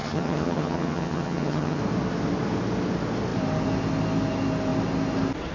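Steady rushing of water together with the hum of a running engine; the engine note shifts pitch about three seconds in, and the sound cuts off abruptly shortly before the end.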